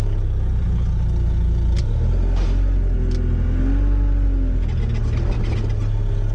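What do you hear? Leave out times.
Wheel loader's engine and hydraulics heard from inside the cab, running steadily with a low rumble and revving up and down in repeated swells as the loader works a round-bale grab.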